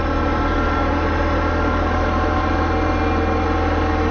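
Can-Am ATV engine running at a steady speed as the quad climbs a gravel road.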